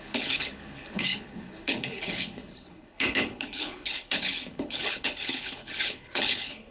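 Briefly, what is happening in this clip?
Metal ladle scraping and knocking against the side and bottom of a metal pot while stirring part-cooked basmati rice biryani, in irregular strokes with the rustle of the rice.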